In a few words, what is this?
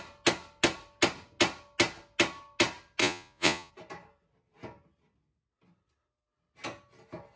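hammer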